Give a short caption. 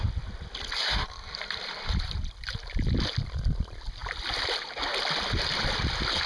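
Wind buffeting the microphone in uneven gusts over the hiss and slosh of seawater beside a boat.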